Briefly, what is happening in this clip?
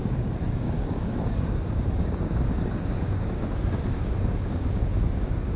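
Wind buffeting the microphone over the steady wash of breaking surf.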